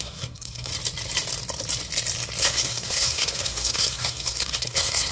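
Clear plastic packaging crinkling as it is handled and pulled off by hand, in irregular crackles.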